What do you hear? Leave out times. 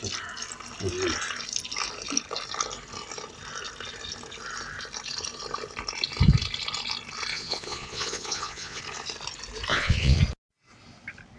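Thin stream of water trickling and dripping from an outdoor tap onto a hand and the ground, with scattered knocks.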